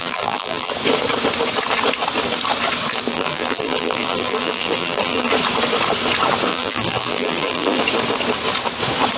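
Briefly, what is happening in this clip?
Close-miked eating: biting and chewing raw green bell pepper and other fresh foods, a dense, uneven run of crisp crunches and clicks.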